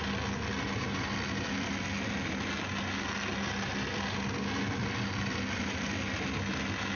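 Knockoff Thomas toy train, powered by one AA battery, running round a small plastic oval track: its tiny motor and gears whir steadily with a low hum.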